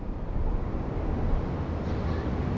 Cabo Branco, João Pessoa - Paraíba, Brésil - Cabo Branco, Spring Sunday Morning
Cabo Branco, Spring (October), Sunday morning. Recorded from my varando at ca 50 m. from Avenida Cabo Branco and seaside.
João Pessoa - Paraíba, Brazil, 28 October 2012, 07:00